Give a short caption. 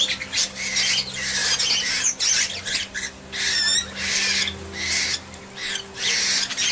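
A flock of budgerigars chattering and squawking continuously, a dense overlapping din of high chirps and chirrups, with a low hum coming and going underneath.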